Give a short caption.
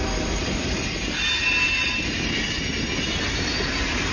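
Freight train of coal hopper cars rolling by with steady wheel clatter and rumble.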